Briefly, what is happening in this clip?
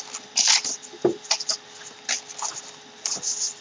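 Paper and craft materials handled and rummaged through: scattered short paper rustles and a few light taps.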